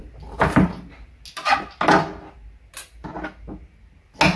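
Chef's knife cutting fresh ginger on a plastic cutting board: a handful of irregular knocks and scrapes of the blade on the board, spaced unevenly.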